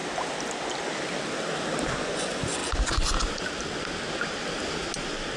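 Shallow creek water running steadily, with a brief burst of splashing and knocks about three seconds in and a single sharp click near the end.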